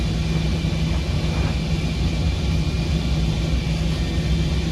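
Steady low hum with a constant pitch and a faint hiss over it.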